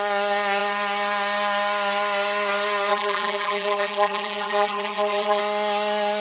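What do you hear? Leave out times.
Boston Dynamics WildCat quadruped robot's onboard combustion engine running at a steady, unchanging pitch: a loud, buzzing drone like a small power tool.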